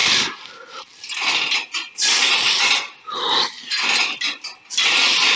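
A man breathing hard and forcefully with strained, grunting breaths, about one a second, while working through repetitions of straight-arm cable pulldowns.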